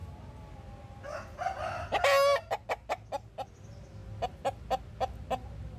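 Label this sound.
rooster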